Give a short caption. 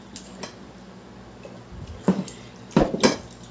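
Eating at the table: scattered clicks and clinks of utensils and plates while crab shells are picked apart.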